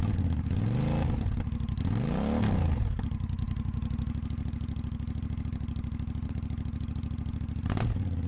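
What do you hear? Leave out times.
Honda CMX1100 Rebel's parallel-twin engine running with no muffler, idling and revved in a series of short throttle blips that rise and fall in pitch.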